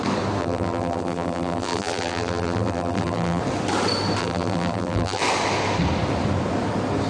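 Squash ball being hit with racquets and smacking off the court walls: a few sharp, echoing cracks, the loudest about two and five and a half seconds in, with a brief high squeak, over a steady low hum.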